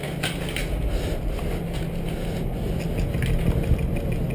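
Footsteps and gear rustle on a debris-strewn floor: irregular small crunches and scuffs over a steady low hum.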